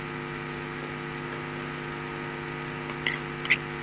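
Steady electrical mains hum, a low buzz made of several even tones. A few faint, brief ticks come about three seconds in.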